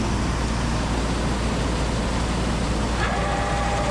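Pickup truck running, a steady rumble and hiss; about three seconds in a steady whine with several pitches joins it.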